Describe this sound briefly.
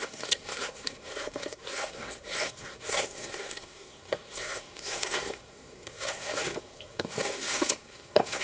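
Small metal hand plane shaving the face of a wooden plank in quick repeated strokes, each pass a short scrape of blade on wood.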